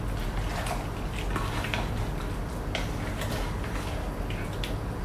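A cooking spoon stirring a thick stew in a metal pot, with scattered light clicks and scrapes of the spoon against the pot over a steady low hum.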